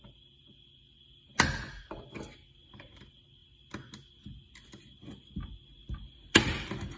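Allen key and small wrench working the tight lid screws of an Edelbrock EFI fuel pump sump: two sharp metal clicks, about one and a half seconds in and again near the end, with light ticks and scrapes of the tools between.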